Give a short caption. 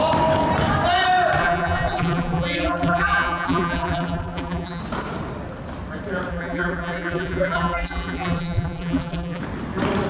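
Basketballs bouncing on a hardwood gym floor amid indistinct chatter of many voices, echoing in a large gymnasium.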